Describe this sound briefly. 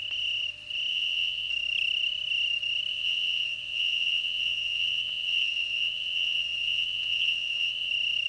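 Cricket trilling, one continuous high trill with no break, over a faint low hum.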